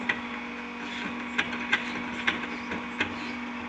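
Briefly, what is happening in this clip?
A Heil 5000 rear-loader garbage truck working at the curb: a steady running hum from the truck while carts are banged against the hopper.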